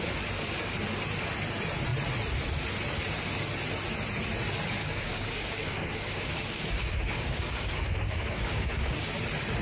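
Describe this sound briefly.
Water jet spraying onto a soapy rug and wet decking, a steady hiss and splatter as the suds are rinsed off.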